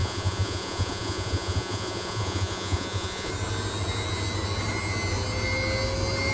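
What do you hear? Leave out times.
Zanussi washing machine's drum motor speeding up into a spin.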